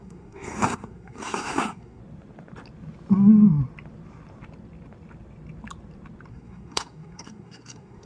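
A person eating a spoonful of curry: two short breathy noises, a brief low hummed "mmm" that falls in pitch about three and a half seconds in, then small mouth clicks of chewing.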